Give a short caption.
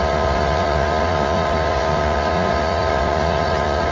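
Steady electrical hum with a whine in it, from running boiler-room equipment while a gas boiler fires, unchanging throughout.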